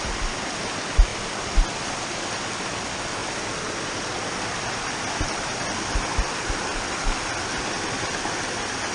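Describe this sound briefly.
A waterfall and its stream rushing steadily.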